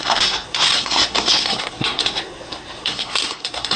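Small plastic bags of diamond-painting drills crinkling and clicking as they are handled: an irregular run of light ticks and rustles.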